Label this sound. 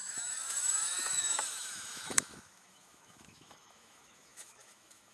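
electric motor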